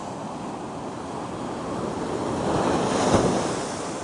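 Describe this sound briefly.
Ocean surf breaking and washing up a sandy shore in a continuous wash that swells and ebbs.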